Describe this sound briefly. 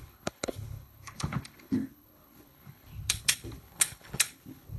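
Plastic clicks and knocks of a toy Miele washing machine being handled: its buttons pressed and its door opened and closed.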